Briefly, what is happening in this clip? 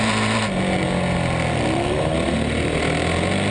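Onboard sound of a supermoto motorcycle engine under race conditions: the revs climb hard through the gears and drop away on the brakes for each corner, over and over.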